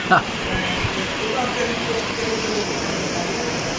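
Two brief vocal sounds from a person right at the start, over a steady background hum and hiss.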